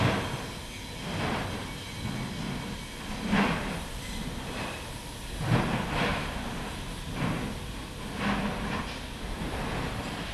Lithuania, Utena, industrial
at the entrance of metal product factory
20 January 2011